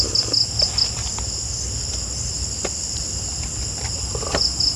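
Night chorus of crickets trilling steadily, with a run of about five quick chirps near the start and another near the end. A few soft taps sound underneath.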